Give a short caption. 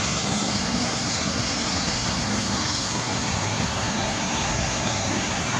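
Street traffic on a wet road: trolleybuses and cars passing, their tyres hissing on the wet asphalt.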